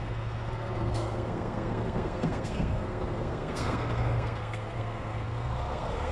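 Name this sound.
tow truck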